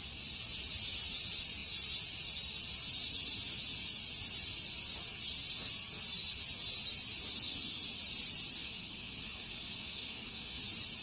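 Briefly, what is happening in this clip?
A chorus of summer cicadas: a loud, steady, high-pitched hiss that does not pause.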